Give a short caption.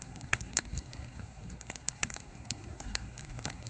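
Wood campfire of split logs and branches burning, crackling with frequent irregular sharp pops and snaps and a few low rushing swells.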